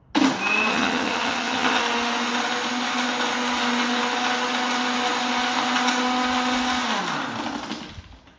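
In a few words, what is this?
blender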